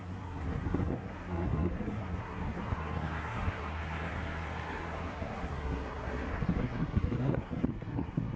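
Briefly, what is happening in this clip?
A double-stack container freight train rolling past, with a few brief high-pitched squeals from the train. It gives way to road traffic, where a heavy road vehicle goes by with a deep engine drone.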